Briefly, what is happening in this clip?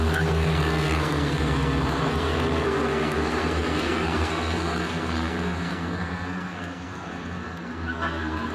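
Four 500 cc single-cylinder speedway bikes racing round the track.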